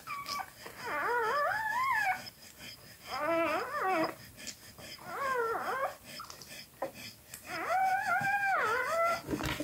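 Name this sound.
puppy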